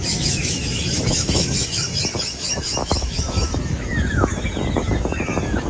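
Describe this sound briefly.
Outdoor dawn ambience: birds calling here and there with short chirps and whistles over a steady low rumble.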